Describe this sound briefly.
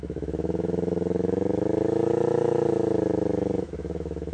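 2020 Yamaha MT-25's 250cc parallel-twin engine through an R9 full exhaust system, revving up and falling back several times under riding load.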